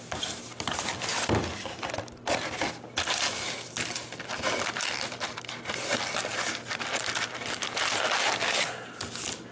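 Wrapped packs of Panini Contenders basketball cards crinkling and rustling as they are lifted out of the box and stacked, in irregular bursts with a few light taps.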